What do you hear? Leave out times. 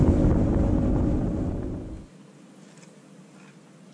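A boat motor running steadily, with heavy wind rumble on the microphone.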